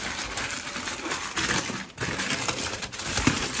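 Crumpled aluminium foil crinkling and crackling as hands unfold it from around a package.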